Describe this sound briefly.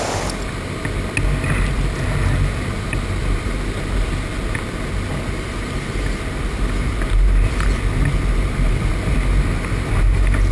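Steady rush of water pouring over a weir.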